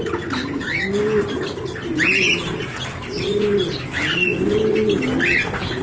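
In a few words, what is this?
doves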